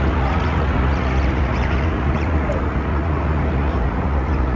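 Steady outdoor ambience: a low wind rumble on the microphone under a constant hiss, with a few faint bird chirps.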